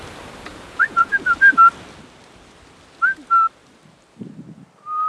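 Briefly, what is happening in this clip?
A man whistling a string of short, clear notes up into a tree.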